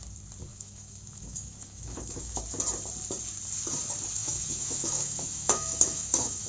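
Onions, green chillies and freshly added curry leaves sizzling in hot oil in a metal kadai while a spatula stirs and scrapes through them. Near the end there are a few sharp clinks of the spatula against the pan, each ringing briefly.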